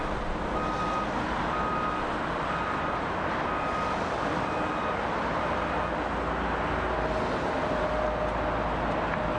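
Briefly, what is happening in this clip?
Steady highway traffic noise from passing cars and trucks.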